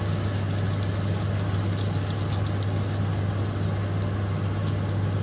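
Onion and garlic frying in oil in a nonstick pan: a steady sizzle with small scattered crackles, left undisturbed, over a constant low hum.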